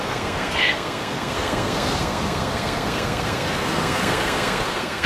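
Ocean surf breaking and washing on a beach, a steady loud rush, with wind buffeting the microphone. A short pitched sound comes near the end.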